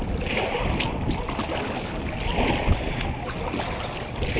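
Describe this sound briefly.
Kayak paddle strokes.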